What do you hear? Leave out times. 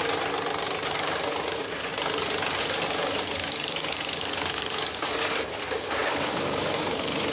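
Tractor-powered chaff cutter running under the tractor's steady engine, chopping tree branches and leafy green wood as they are fed into its mouth.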